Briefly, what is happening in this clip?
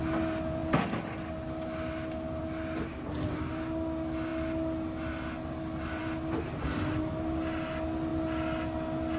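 Concrete mixer trucks running: the diesel engines and drum drives give a steady whine that fades in and out, with scattered clanks and knocks.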